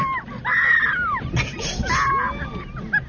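Girls squealing and wailing in high, sliding voices: several rising-and-falling cries in a row, with short choppy bits near the end.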